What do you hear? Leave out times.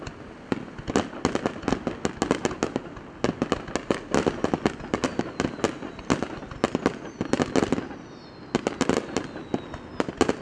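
Fireworks display in full swing: a dense, continuous barrage of shell bursts, bangs and crackling, with thin falling whistles now and then.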